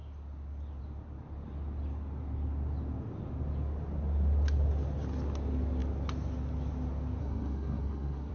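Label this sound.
trowel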